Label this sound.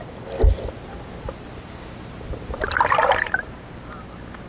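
water splash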